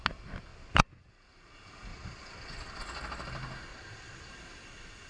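Steel roller coaster train running along its track, heard from on board: three sharp knocks in the first second, then a rush of wheel rumble and wind that builds from about two seconds in and eases slightly near the end.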